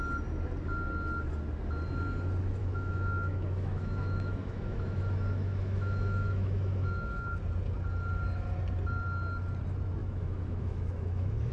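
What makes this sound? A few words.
reversing alarm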